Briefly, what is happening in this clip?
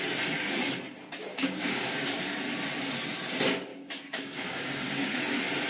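Stainless-steel dough sheeter running empty, its electric motor turning the rollers through a V-belt drive.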